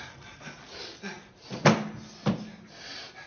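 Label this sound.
bang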